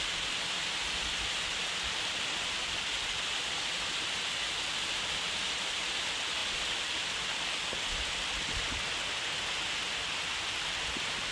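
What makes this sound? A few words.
waterfall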